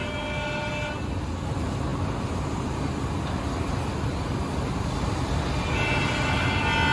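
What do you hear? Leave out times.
Spindle motor of a Woodmaster WM-2800-S2R4 CNC boring and milling machine running with a steady, high-pitched whine over a low machine rumble.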